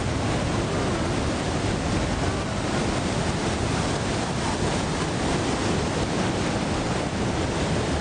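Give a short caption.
Loud, steady rush of the Upper Düden Waterfall and its churning white water.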